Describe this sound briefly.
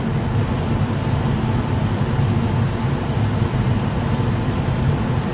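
A steady low hum with a hiss above it, unchanging and without distinct clicks or knocks: continuous background machine noise.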